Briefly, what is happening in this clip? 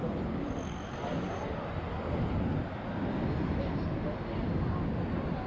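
Steady outdoor city noise from high above the streets: a low rumble of traffic and wind, with indistinct voices of people nearby.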